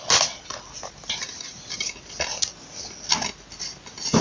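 A plastic DVD case being handled and opened: one sharp click about a third of a second in, then scattered faint clicks and taps, with another click near the end.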